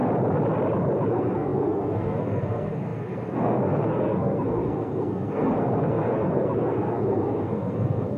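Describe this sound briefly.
Carrier jet aircraft at full power during catapult launches from the flight deck. A rough roar starts abruptly several times, each time a new launch begins.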